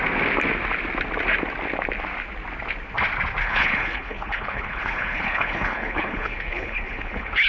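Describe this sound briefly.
Baby long-tailed macaque giving high-pitched screeching calls in short bursts.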